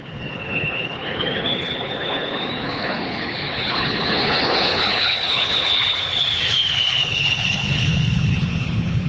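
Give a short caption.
An F-111's twin TF30 turbofan jet engines flying past: a high turbine whine that glides down, up and down again in pitch.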